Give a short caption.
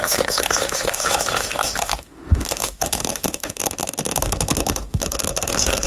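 Fast, irregular ASMR tapping and scratching with fingernails on a clear drinking glass.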